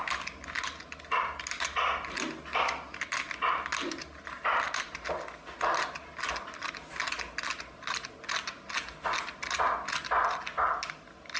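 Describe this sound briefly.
Small clear plastic piston block from a clockwork toy car being worked by hand: rapid, irregular plastic clicks and rattles.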